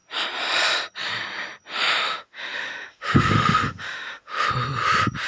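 A man breathing hard: about eight loud, noisy breaths in and out in quick succession, a couple of them carrying a low groan in the voice.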